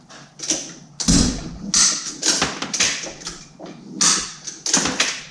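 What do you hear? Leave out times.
Runs of short clicks and knocks as a strap anchored to a shelf is worked tight to pull the rotten plywood transom out of an aluminum boat.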